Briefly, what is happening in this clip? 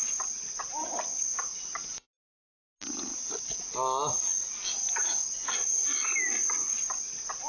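Steady, high-pitched chirring of an insect chorus, the loudest sound throughout, with faint short calls and a small falling chirp underneath.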